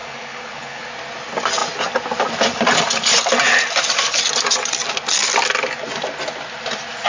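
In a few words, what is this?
VHS cassette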